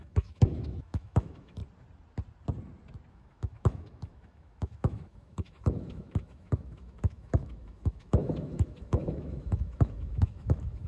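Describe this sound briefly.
Football passing drill.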